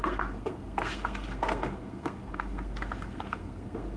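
A scatter of light clicks and taps from handling a plastic handheld meter case while opening its battery compartment.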